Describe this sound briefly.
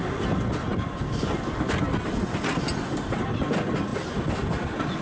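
Steam-hauled heritage train running along the line, heard from an open carriage window: a steady rumble of the coaches' wheels on the rails.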